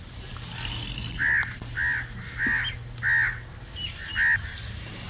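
A crow cawing: a run of about five short caws, evenly spaced about half a second apart, starting about one and a half seconds in.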